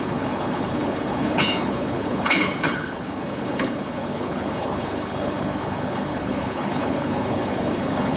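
Steel parts clinking and knocking a few times as a heavy slotted steel plate is handled and set onto a torque converter, each clink ringing briefly; most come in the first half, one more near the end, over a steady machine hum.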